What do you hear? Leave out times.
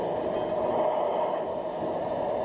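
Hand-held MAPP gas torch burning steadily into a small fire-brick forge: a constant, unbroken rush of flame heating a length of rebar.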